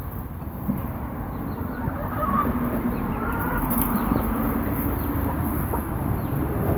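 Hens clucking softly in low, drawn-out murmurs, with a few short higher calls about two and a half seconds in, over the low rumble and rustle of a hand-held phone moving through hay.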